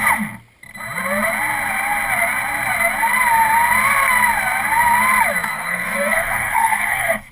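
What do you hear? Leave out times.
Traxxas Summit RC truck's stock Titan 775 brushed electric motor and drivetrain whining, the pitch rising and falling constantly with the throttle, as the truck drives through shallow swamp water, heard from a camera mounted on the truck.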